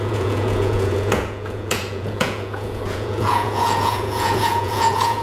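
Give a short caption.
Rapidor power hacksaw cutting hot-rolled steel bar: the electric motor hums steadily while the blade rasps back and forth in a regular stroke.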